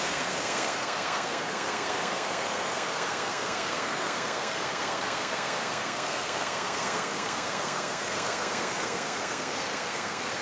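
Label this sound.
ocean waves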